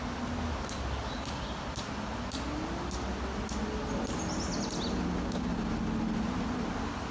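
Outdoor background hiss with a sharp high chirp repeating a little under twice a second, which sounds like a bird's repeated call, and a short high trill of falling notes about three and a half seconds in. Underneath, a faint low drone rises in pitch and then holds.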